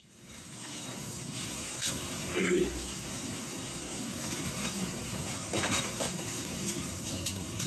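Kitchen sounds: a steady hiss with a few sharp clinks of dishes or utensils, about one and a half seconds in, around five and a half seconds in, and near the end.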